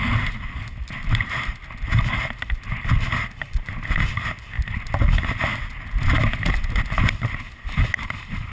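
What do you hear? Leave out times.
Trampoline bouncing heard through a chest-mounted GoPro HD Hero in its housing.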